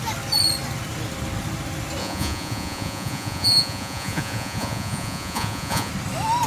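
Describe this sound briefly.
Steady low rumble of a Frog Hopper kiddie bounce ride running.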